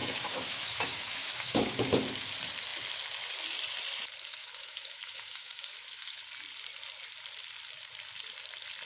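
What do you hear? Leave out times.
Sliced onions, tomato and green chillies frying in hot oil in a metal pan.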